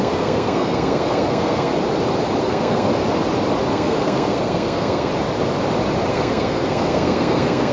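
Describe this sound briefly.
Surf breaking on a rocky shore: a steady, unbroken wash of ocean waves.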